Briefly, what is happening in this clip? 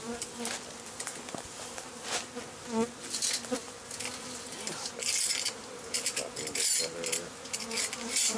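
Africanized (killer) honeybee colony buzzing steadily in a sewer manhole, with irregular scraping sounds from a long-handled tool working honeycomb off the inside of the concrete shaft.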